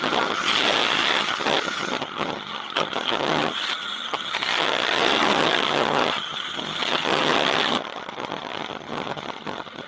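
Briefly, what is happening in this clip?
2009 BMW F800GS parallel-twin adventure motorcycle ridden hard over a dirt track, heard from a helmet-mounted camera: a dense rush of wind, engine and tyre noise with crackling from dirt and the microphone.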